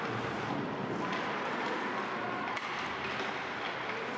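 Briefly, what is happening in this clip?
Ice hockey game sounds in a rink: a steady wash of skates scraping the ice and arena noise, with a few short sharp clacks of sticks and puck.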